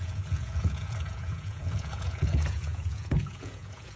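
Tap water running steadily into a plastic bowl in a stainless steel sink while a hand swishes the contents, with a few dull bumps, the sharpest about three seconds in.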